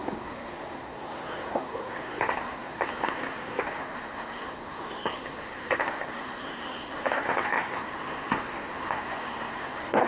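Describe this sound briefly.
Fireworks going off: two spells of rapid crackling and sharp bangs.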